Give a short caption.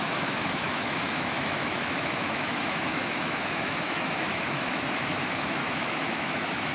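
A small waterfall and cascading creek pouring over rock ledges: a steady rushing hiss of falling water.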